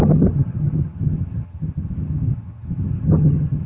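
Wind rumbling on the phone's microphone in uneven gusts, dropping away briefly in the middle.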